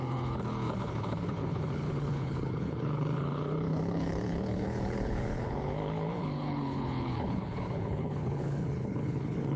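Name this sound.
lawn mower engine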